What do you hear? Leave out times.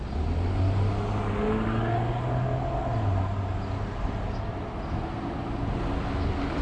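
Street traffic heard from a moving bicycle: a steady low rumble of road and wind noise.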